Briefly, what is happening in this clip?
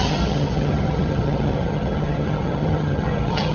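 M7 railcar toilet finishing its flush.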